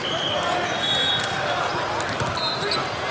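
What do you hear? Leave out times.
Indoor volleyball hall din: many overlapping voices talking and calling, with sharp smacks of volleyballs being hit.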